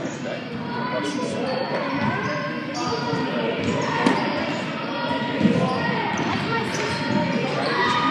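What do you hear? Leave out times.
Echoing ambience of a large indoor sports hall.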